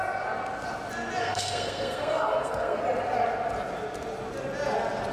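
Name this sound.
whistle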